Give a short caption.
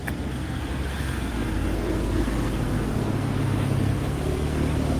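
A passing motor vehicle.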